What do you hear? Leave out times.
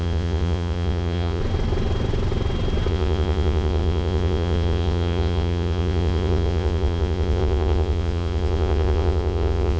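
Bell 412 twin-turbine helicopter heard from inside the cabin in flight: a steady drone of rotor and engines, with thin high-pitched whines running over it.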